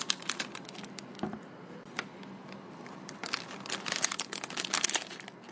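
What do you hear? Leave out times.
Clear plastic bags crinkling as hands squeeze and turn the plush toys sealed inside them: dense, irregular crackling in bursts.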